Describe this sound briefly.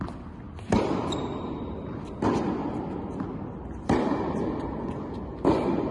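Tennis ball struck back and forth in a baseline rally on an indoor court.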